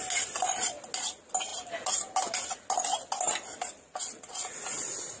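A steel tumbler knocked and scraped against an iron wok as crushed herbs and spices are emptied from it, making a run of irregular metallic clinks and taps with a short ring.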